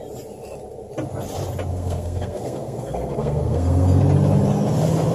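Engine and road noise inside a passenger van's cabin: a low drone that sets in about half a second in and grows steadily louder.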